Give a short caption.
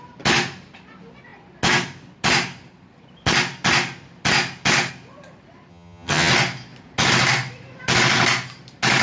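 WE SCAR-L gas blowback airsoft rifle firing.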